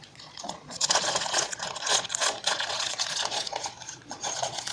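Small plastic wrapper crinkling and crackling as it is handled and worked open by hand. A dense run of crackles starts about half a second in.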